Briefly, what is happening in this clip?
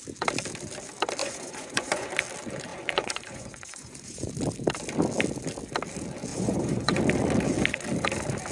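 Plastic balls rolling down a long corrugated plastic hose: a continuous rattling rumble with scattered clicks that swells and fades.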